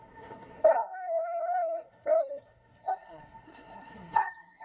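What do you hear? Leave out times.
Alaskan malamute sled dogs howling and yelping.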